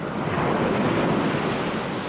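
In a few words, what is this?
river water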